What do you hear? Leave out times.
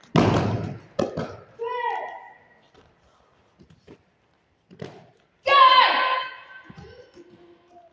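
Judo throws landing on foam mats.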